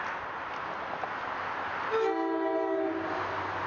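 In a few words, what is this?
train horn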